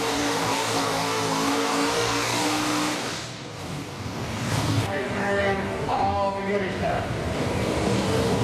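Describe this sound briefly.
Econo Rod pulling tractor engines running at full throttle while dragging a weight-transfer sled.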